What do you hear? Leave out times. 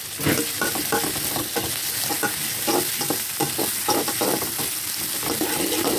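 Sliced onions, garlic and chilli sizzling in hot oil in a hammered metal wok, stirred with a metal spatula that scrapes and clicks against the pan again and again. The aromatics are being sautéed until fragrant.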